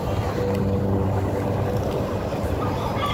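Ring-billed gulls calling briefly near the end, over a low steady hum and rumble.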